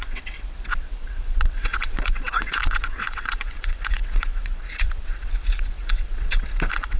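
Knocks, clicks and clatter of gear in a fishing boat as the landing net is pulled out of a floor storage locker, over a steady low rumble.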